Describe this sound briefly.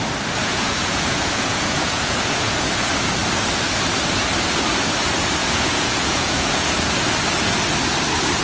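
Dry Falls waterfall on the Cullasaja River pouring over its rock ledge: a steady, even rush of heavy falling water.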